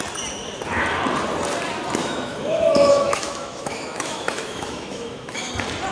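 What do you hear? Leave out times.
Echoing sports-hall ambience: indistinct voices talking across a large hall, with scattered sharp clicks and knocks.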